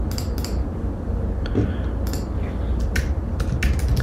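Computer keyboard keystrokes, a handful of faint, irregular clicks, over a low steady hum.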